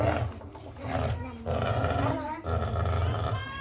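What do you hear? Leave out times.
Pit bull growling in a string of long stretches broken by short pauses, while it hangs by its jaws from a tire on a spring pole.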